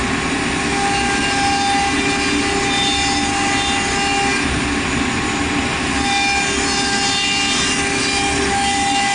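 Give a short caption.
CNC router with a 9 kW air-cooled HQD automatic-tool-change spindle: a steady machine hum.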